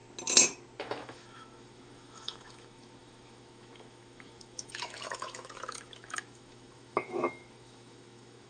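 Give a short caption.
Porcelain mug clinking.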